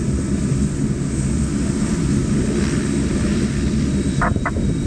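McDonnell Douglas MD-80-series jet's rear-mounted JT8D turbofans rumbling steadily at approach power as the airliner passes low on short final to land. Two short blips sound about four and a half seconds in.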